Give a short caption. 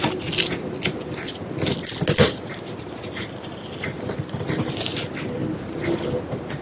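Adhesive metallized film cover being peeled off a laptop's memory bay: scattered clicks and short crackling, tearing sounds as the sticky sheet lifts.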